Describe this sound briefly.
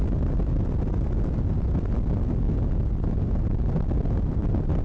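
Steady, loud rumble of an NSX driven at speed on track, heard inside the cabin: its mid-mounted V6 engine under load mixed with tyre and wind noise.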